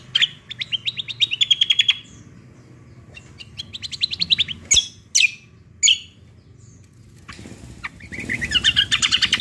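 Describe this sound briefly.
Caged kacial kombo (cucak kombo) songbird singing a long run of sharp, high, clipped notes, broken by several fast rattling trills.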